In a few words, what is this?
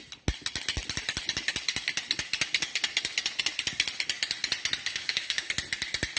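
clicking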